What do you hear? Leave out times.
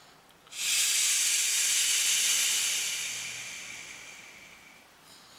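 Long, forceful breaths blown out with a hiss, timed with deep hand pressure on the belly in an abdominal chi massage.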